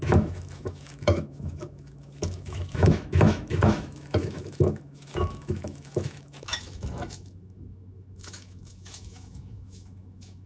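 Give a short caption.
Chef's knife cutting daikon radish and peeled taro on a wooden cutting board: several runs of quick knocks of the blade on the board, with quieter gaps between.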